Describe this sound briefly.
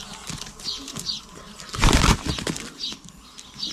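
Two roosters fighting: wings flapping and feet scuffling on dry dirt in irregular bursts.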